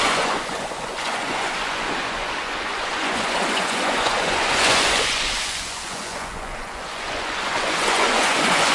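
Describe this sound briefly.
Ocean waves washing in a steady rush that surges and eases.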